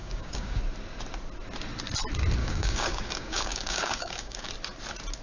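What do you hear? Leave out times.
Foil wrapper of a 2021 Panini Select baseball card pack crinkling and tearing as it is opened by hand, after a few light clicks of handling.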